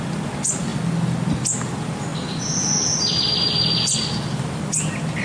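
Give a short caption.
Birds chirping.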